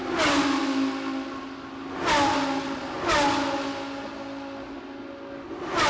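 GT3 race cars, a Lamborghini Huracán GT3 with its 5.2-litre V10 among them, passing at full speed one after another. Four loud pass-bys come in quick succession, each swelling to a peak and then dropping sharply in pitch as the car goes by, leaving a steady engine note as it pulls away.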